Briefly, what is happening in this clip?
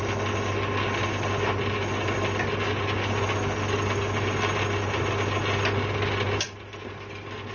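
Metal lathe running as a tailstock drill works into the centre of a spinning flywheel, with a steady motor hum.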